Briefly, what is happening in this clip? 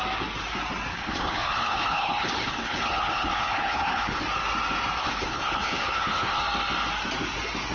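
Motorised handheld teat-cleaning brush whining as it is worked on a cow's teats. Its pitch drops and comes back up several times as it is pressed on and lifted off, over the steady hiss and rattle of milking-parlour machinery.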